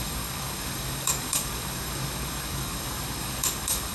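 Wireless computer mouse button clicking over near silence: two pairs of quick clicks, one about a second in and one near the end.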